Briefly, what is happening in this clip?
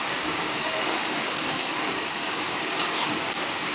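Steady even hiss of welding equipment running.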